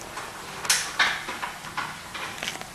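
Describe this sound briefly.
A dog panting in soft, irregular breaths, with a couple of sharp clicks late on.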